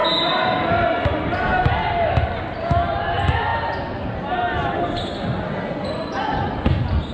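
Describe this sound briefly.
A volleyball bounced on a wooden gym floor before a serve and struck during a rally, with repeated short thumps, under many overlapping voices of players and spectators calling out and echoing in the hall.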